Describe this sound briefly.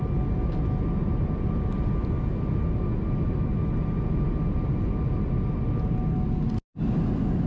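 Steady airliner cabin noise inside a Boeing 777-300ER in flight.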